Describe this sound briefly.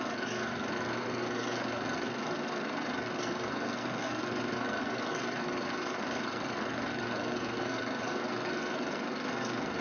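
Film projector running steadily, a constant mechanical whir from its motor and film transport.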